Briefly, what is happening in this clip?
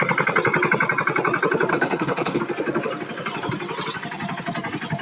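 Mahindra mini tractor's engine running under load as it pulls a spring-tine cultivator through the soil, with a rapid, even beat.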